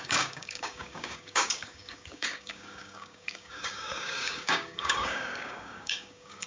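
A person slurping and chewing spicy ramen noodles eaten with chopsticks: wet mouth sounds with a few sharp clicks, and a longer breathy hiss in the middle.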